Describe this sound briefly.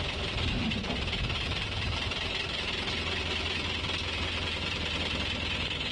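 Fordson Super Major tractor's four-cylinder diesel engine running with a fast, even knocking beat as the tractor drives off.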